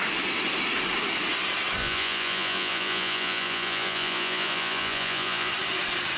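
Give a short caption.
Large band sawmill running steadily, its blade cutting through a log as it is pushed along the carriage.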